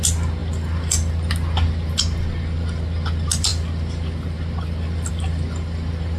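Scattered wet mouth clicks and lip smacks from chewing corn on the cob and licking fingers, a dozen or so short sharp clicks over a steady low hum.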